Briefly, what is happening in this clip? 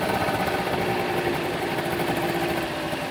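Honda Elite scooter's small engine running while riding, its pitch rising and falling with the throttle, over steady wind noise.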